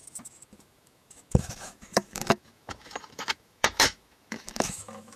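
A mobile phone being handled and set in place: irregular scrapes, rubs and sharp knocks of hands and the phone against its microphone.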